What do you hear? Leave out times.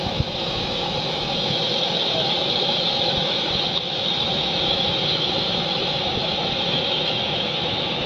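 Gas torch burning steadily with an even hiss and rumble.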